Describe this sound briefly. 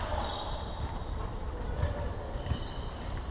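Sounds of a basketball game on a wooden gym court.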